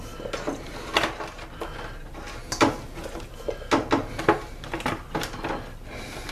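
Shredded chicken tipped from a metal bowl into a disposable aluminium foil pan and spread by hand: irregular light clicks, taps and crinkles of the foil pan and bowl.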